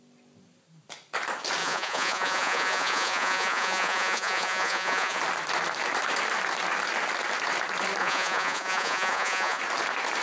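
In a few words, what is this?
audience applause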